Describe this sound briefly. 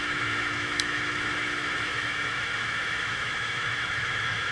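Romet ZXT 50's 139FMB 50cc single-cylinder four-stroke engine running steadily while the motorcycle rides along at speed, with a steady whine over a constant rush of noise.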